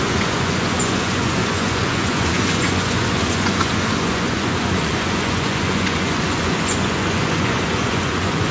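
Steady, even hiss of outdoor background noise, like light rain or wind in the woods, with a few faint, brief high-pitched chirps scattered through it.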